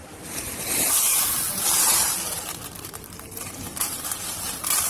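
Wheat grains rustling and rattling on a metal plate as they shift, in swells: loudest about a second in, again near two seconds, with smaller rattles near the end.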